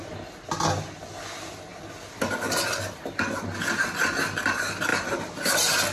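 A spoon stirring thick curry gravy in a pot, scraping repeatedly against the pot from about two and a half seconds in. A single knock comes about a second in.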